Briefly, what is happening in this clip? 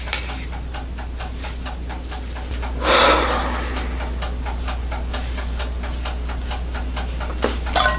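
A clock ticking steadily over a low hum.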